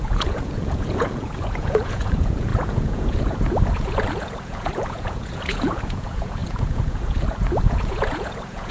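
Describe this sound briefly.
Wind buffeting the microphone over splashing, lapping water, with many small sharp splashes throughout.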